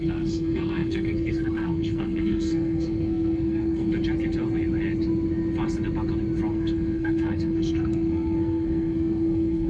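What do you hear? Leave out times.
Airbus A330-300 passenger cabin drone with a steady whine over a low rumble.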